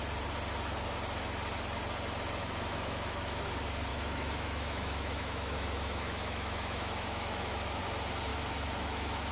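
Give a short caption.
Small stationary petrol/LPG combo engine running steadily at constant speed, driving a mini paddy huller: a continuous dense machine drone.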